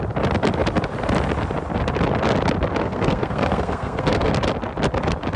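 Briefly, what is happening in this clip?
Wind buffeting the microphone of a phone held out of a moving vehicle's window at highway speed: a loud, steady rush with constant crackling gusts, over the noise of the moving traffic.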